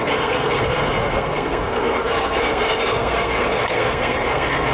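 Wire grill brush scrubbing the cooking grate of a Weber Smoky Joe kettle grill, a steady run of quick rasping metal-on-metal strokes as the grate is cleaned off.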